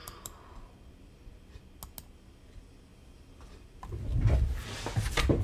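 Two pairs of sharp computer mouse clicks, then, about three and a half seconds in, the scraping and low knocks of a cardboard box being handled on a table.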